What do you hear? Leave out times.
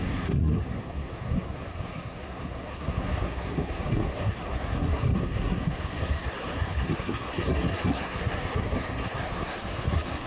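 Surf washing on a beach, with wind gusting over the microphone as low, uneven rumbles.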